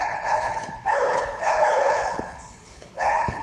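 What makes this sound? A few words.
dog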